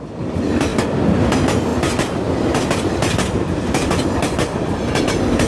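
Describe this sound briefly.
Train wheels running over rail joints: a steady rumble with a rhythmic clickety-clack of paired clicks.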